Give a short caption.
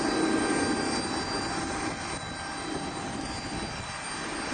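Jet airliner engines running.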